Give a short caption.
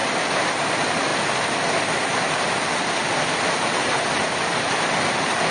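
Heavy hailstorm: hailstones and rain pelting down on the ground in a loud, steady, unbroken rush with no letup.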